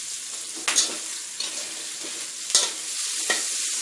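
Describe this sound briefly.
Pork belly sizzling steadily in its rendered fat in a wok over low heat, while a metal spatula scrapes the pieces around the pan.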